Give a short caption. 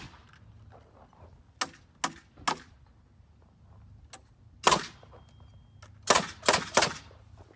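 Pneumatic framing nailer driving nails into the wall framing.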